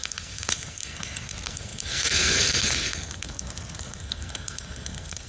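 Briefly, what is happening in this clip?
Wood campfire of logs and dry twigs burning, with frequent sharp pops and crackles over a hiss that swells and fades a few times.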